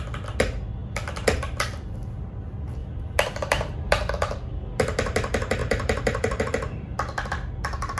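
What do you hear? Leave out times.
Typing on a Ducky x Varmilo MIYA Pro 65% mechanical keyboard with factory-lubed Cherry MX Brown switches and PBT keycaps: irregular key presses.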